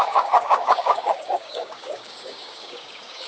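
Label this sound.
bird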